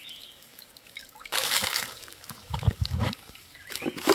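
Water dripping and trickling from a mesh fish trap lifted out of a stream, with a splash about one and a half seconds in. A few dull thumps and sharp clicks of handling follow.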